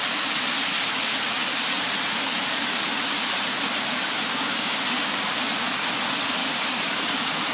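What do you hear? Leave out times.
Ocean surf breaking and washing up the beach, heard as a steady, unbroken rush of water without distinct single crashes.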